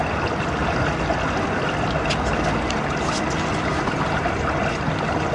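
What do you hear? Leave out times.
Steady trickle of running pool water, with a few sharp clicks.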